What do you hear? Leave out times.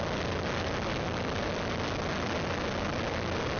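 Two pulse jet engines running together, loud and steady without a break.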